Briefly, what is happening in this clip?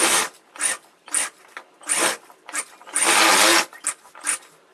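Sewing machine stitching lace along a kurti's neckline in short stop-start runs.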